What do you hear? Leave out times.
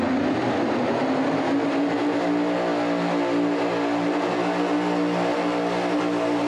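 Pro Stock Mini pulling truck engines at full throttle pulling a sled: a Chevrolet Colorado's engine runs at high revs.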